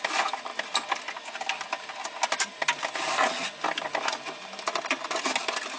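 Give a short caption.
Handling noise as an opened portable CRT TV is lifted and turned on its side on a wooden bench: irregular clicks, knocks and rattles from the plastic cabinet, chassis and wiring.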